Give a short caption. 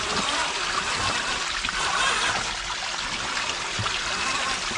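Shallow creek water trickling and running steadily over flat rock ledges.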